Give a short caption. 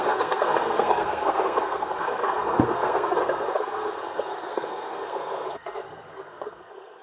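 Thunder from a nearby lightning strike.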